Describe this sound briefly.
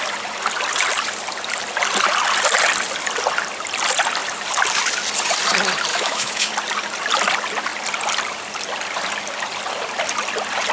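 Small waves lapping at the lakeshore: a soft continuous wash broken by irregular small splashes.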